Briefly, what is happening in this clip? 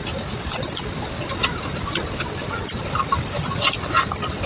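Close-up eating sounds: faint, irregular wet clicks and smacks of chewing.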